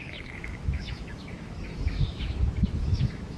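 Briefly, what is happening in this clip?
Birds chirping and calling at intervals over a steady high buzz of outdoor background.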